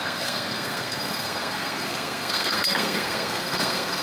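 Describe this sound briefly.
Steady background street noise.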